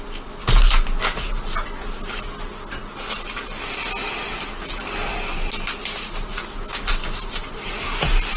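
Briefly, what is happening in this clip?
Gloved hands handling a trading card and its plastic holder.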